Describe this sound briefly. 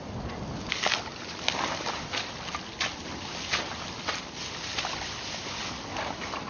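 Dry reeds rustling and crackling in irregular bursts as they are gathered by the armful and pushed into a reed hide.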